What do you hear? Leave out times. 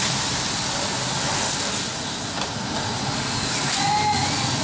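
Radish-stuffed paratha frying in oil on an iron tawa.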